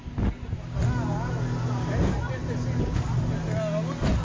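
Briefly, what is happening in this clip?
Passenger speedboat's engine running steadily at speed, a constant low hum heard from inside the boat's cabin.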